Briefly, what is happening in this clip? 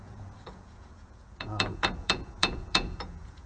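Steel hammer tapping on the axle shaft flange of a Mopar 8¾ rear axle.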